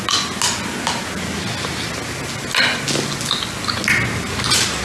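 A person chewing a piece of chocolate close to the microphone: faint, soft wet mouth sounds with scattered small clicks and smacks, the loudest a little under three seconds in.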